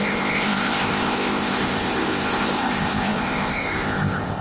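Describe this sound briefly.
Electric mixer grinder running loud and steady, blending boiled tomato, onion and cashew into a thick paste without water.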